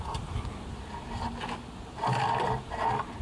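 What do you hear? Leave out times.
Scattered clicks and knocks of a battery pack and its wiring being pushed into the deck of a Kugoo M3 Pro electric scooter.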